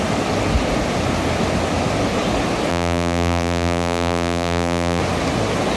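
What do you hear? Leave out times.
Shallow river rippling and rushing steadily over rocks.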